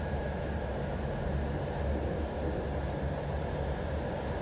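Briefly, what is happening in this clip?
A 1965 ASEA M28 tram running on its rails, heard from inside the passenger car: a steady loud rumble of wheels and running gear with a faint whine.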